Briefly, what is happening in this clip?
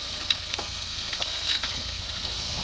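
Suzuki Samurai 4x4 creeping down a steep rocky gully, its engine a low steady rumble under scattered crackles and clicks of gravel and stones under the tyres.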